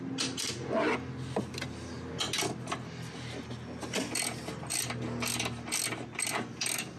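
Hand socket ratchet clicking in quick runs as a bumper-mount bolt is loosened, with a single metallic clank about a second in.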